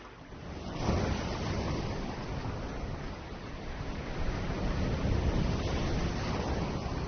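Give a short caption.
Surf breaking and washing in over the shallows: a steady rushing noise that eases and swells again.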